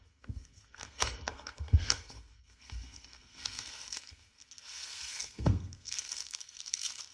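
A keyboard sealed in a clear plastic bag being pulled out of its cardboard box: a few short knocks of the box and flap, then the plastic crinkling, with a dull thump a little before five and a half seconds in as the keyboard comes down on the table.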